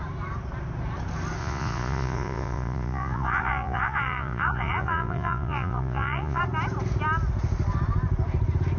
Speech > Solo speech
Woman sell stuff. Record use iPhone 7 Plus smart phone 2026.01.12 16:43